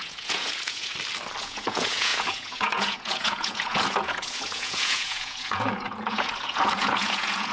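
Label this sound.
hose water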